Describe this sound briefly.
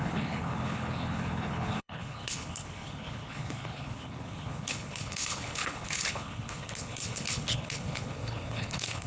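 Hands swishing wild mushrooms in a metal bowl of water, with splashes now and then.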